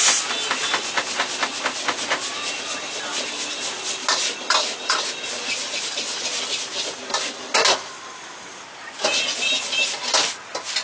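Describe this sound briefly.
Noodles sizzling in a hot wok while a metal ladle scrapes and clanks against the wok in quick runs of strikes.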